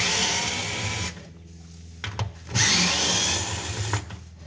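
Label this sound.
drill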